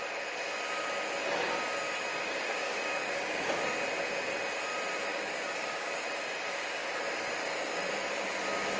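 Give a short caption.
Diesel engines of a Cat hydraulic excavator and an articulated dump truck running steadily.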